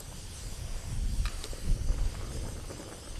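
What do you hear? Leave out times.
Wood fire crackling and hissing in a small portable stove, with a few sharp crackles, over a low, uneven rumble of wind on the microphone.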